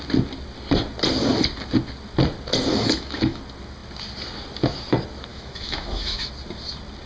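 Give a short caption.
Squeegee scraping back and forth across a screen-printing screen, pushing ink through the mesh.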